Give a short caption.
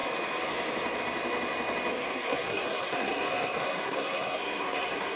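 Moulinex electric hand mixer running steadily, its beaters whisking egg whites and sugar into meringue in a glass bowl.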